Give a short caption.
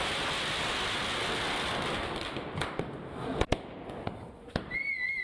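A long string of firecrackers going off in a dense, continuous crackle.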